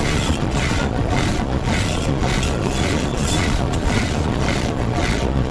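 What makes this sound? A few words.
steam locomotive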